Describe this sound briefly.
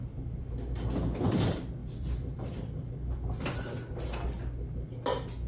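Dishwasher being emptied: the rack handled and dishes lifted out, giving a handful of light knocks and rattles.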